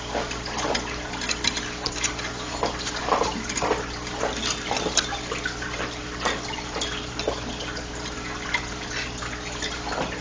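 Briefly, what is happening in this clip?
Irregular light taps and clicks of a kitten batting at a ball-on-a-spring cat toy, over a steady low hum.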